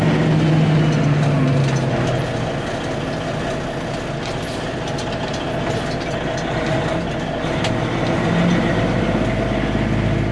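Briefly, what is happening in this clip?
Kenworth T800 semi truck's diesel engine heard from inside the cab while driving.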